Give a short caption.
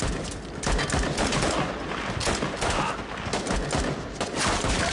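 Rapid gunfire from rifles in a firefight.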